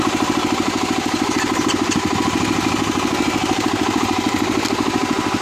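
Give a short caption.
Yamaha WR250R's 250 cc single-cylinder engine running at low, fairly steady revs on slow technical trail.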